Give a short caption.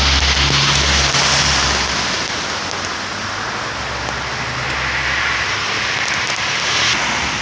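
Outdoor street ambience with traffic passing.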